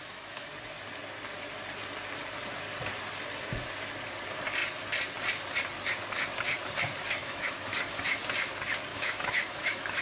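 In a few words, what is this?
frying pan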